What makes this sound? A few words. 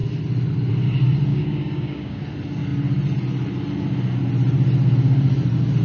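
diesel locomotive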